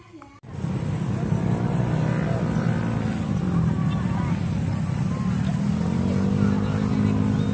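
Road traffic: motor vehicles passing, their engine pitch rising and falling as each goes by, under the babble of people's voices. The sound starts suddenly about half a second in.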